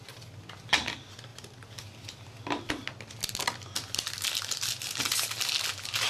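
Foil trading-card packs crinkling as they are handled, in irregular crackles that grow denser about three and a half seconds in.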